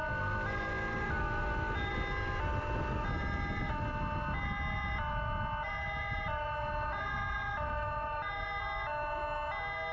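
Emergency vehicle siren sounding a stepped hi-lo pattern, switching pitch about twice a second, over the low rumble of motorcycle engine and wind noise on the move.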